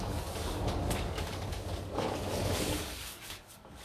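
Sanding block rubbing along the edge of a tabletop covered with decoupage paper, sanding the overhanging paper off flush with the edge. It is a continuous rasping rub that dies away near the end.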